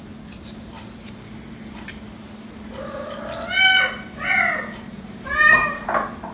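Domestic cat meowing repeatedly, about five meows starting a little past two and a half seconds in, each shorter than a second. A few light clicks come before them.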